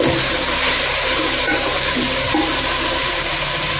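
Onion-tomato masala sizzling in a nonstick frying pan as a wooden spatula stirs it, with a few light knocks of the spatula against the pan.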